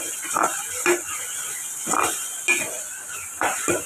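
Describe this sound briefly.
Chopped onion, garlic and ginger frying in hot oil in a metal pot, a steady sizzle, with irregular clinks and scrapes of a steel spoon stirring against the pot.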